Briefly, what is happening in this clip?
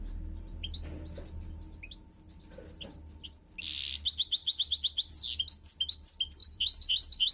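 Goldfinch × canary hybrid (mule) singing: fast, high twittering broken by three loud stretches of rapid trilling.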